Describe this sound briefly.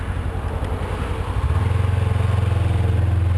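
Honda CB500X parallel-twin engine running under way, heard from the bike itself.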